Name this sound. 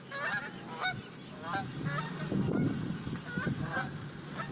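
birds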